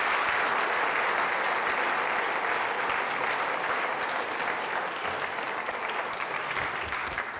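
Audience applauding, the clapping slowly dying away toward the end.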